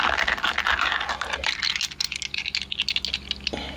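A hand swirling and fishing small brass Meccano parts out of a plastic jug of water: sloshing with quick light clicks, then scattered clicks and taps that thin out through the second half.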